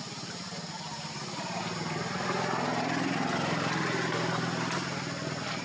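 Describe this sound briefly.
A motor vehicle passing by.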